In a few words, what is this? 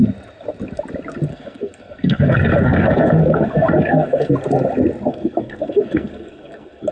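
scuba bubbles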